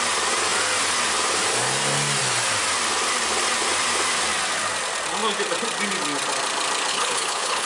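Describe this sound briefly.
Mitsubishi Chariot's newly installed four-cylinder engine idling on its first runs after the engine swap, under a loud, steady hiss.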